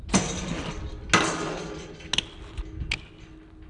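A BMX bike hitting a metal handrail with a clank, then a louder clank about a second in, followed by a scraping grind along the rail that fades while the rail rings on in a steady tone. Two lighter knocks follow near the end.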